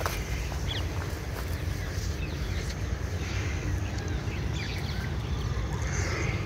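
Forest ambience: scattered faint bird chirps and a few light clicks over a steady low rumble.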